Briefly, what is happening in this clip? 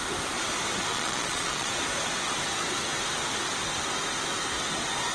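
Steady rushing noise from a 2016 Audi S4 on the move, recorded from under the engine. Its supercharged 3.0-litre V6 and aftermarket intake blend with road noise at a steady speed.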